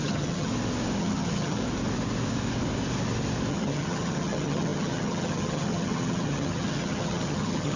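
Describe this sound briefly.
Motorized snow tow (motodog) engine running steadily under load as the machine pulls along a snowy track.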